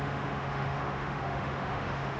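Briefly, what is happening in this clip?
Hot air balloon's propane burner firing in three blasts that start abruptly.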